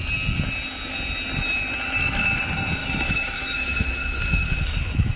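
Whine of the E-flite A-10 Thunderbolt II's twin 64mm electric ducted fans as the RC jet rolls down the runway. The pitch rises a little at the start, then holds steady.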